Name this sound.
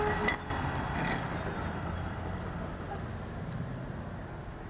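vehicle horn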